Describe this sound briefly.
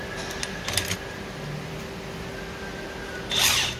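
Hand ratchet turning a socket on a long extension to tighten the bolt of a coil-spring compressor clamp.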